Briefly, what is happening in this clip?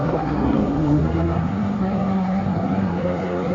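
Cummins ISM 10.8-litre diesel of a 2005 Orion V transit bus pulling away under load.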